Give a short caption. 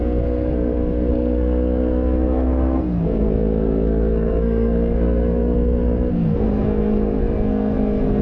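Yamaha R25's 250 cc parallel-twin engine running through an aftermarket 3Tech Racing Evolution exhaust while riding, at fairly steady revs. Its pitch shifts abruptly a few times as revs change.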